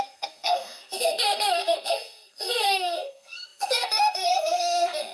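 A toddler laughing in high-pitched bouts, with two short breaks about two and three seconds in.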